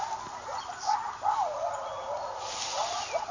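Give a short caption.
A pack of coyotes howling and yipping together, many wavering voices overlapping.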